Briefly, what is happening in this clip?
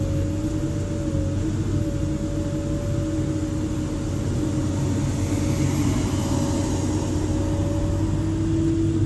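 Komatsu hydraulic excavator working under load, its engine running steadily with a continuous whine, as the bucket digs and lifts soil.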